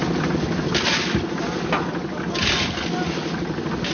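Engine of a portable drum concrete mixer running steadily. Over it, gravel and sand clatter into the turning drum in short rushes about every second and a half, as pans of aggregate are tipped in.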